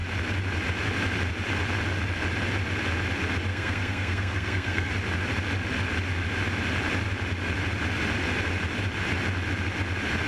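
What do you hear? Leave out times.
Helicopter in steady cruising flight, heard from a camera mounted on its outside: a constant low drone from the rotor with a steady higher whine over a rush of air noise.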